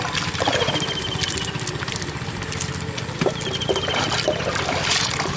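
Small fish being picked out of a wet nylon cast net on mud: scattered light taps, slaps and rustles, one sharper click about four and a half seconds in. Under it runs a steady low engine hum.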